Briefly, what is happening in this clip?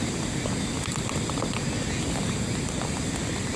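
Steady light rain falling, an even hiss, with a few small sharp clicks and taps.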